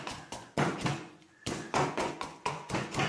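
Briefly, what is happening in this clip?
Wooden pestle pounding garlic, parsley and salt in a wooden mortar.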